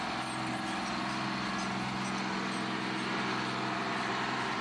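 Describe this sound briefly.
Vermeer T-850 tracked trencher's diesel engine running steadily under load while the machine digs a trench.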